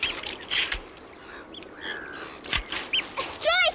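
A gull gives one loud rising-and-falling cry near the end, over a few scattered clicks and knocks.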